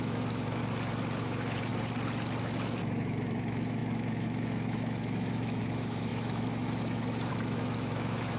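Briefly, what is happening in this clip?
Small motorboat's engine running steadily at cruising speed, with water rushing along the hull.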